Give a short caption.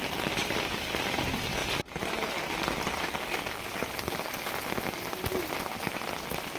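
Steady rain falling onto standing floodwater, a dense, even splashing patter.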